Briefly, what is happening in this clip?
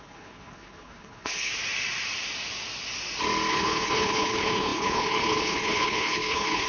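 A machine comes on suddenly with a hiss.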